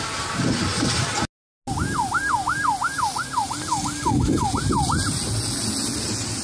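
Emergency vehicle siren in a fast yelp, its pitch sweeping up and down about three times a second. It starts about two seconds in, after a brief dropout, and stops about five seconds in. Under it runs a steady hiss of fire hoses spraying onto the burning depot.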